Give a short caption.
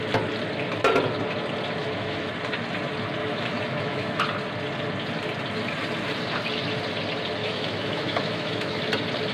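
Prawns sizzling and bubbling in a little liquid in a frying pan, a steady hiss, with a few sharp knocks.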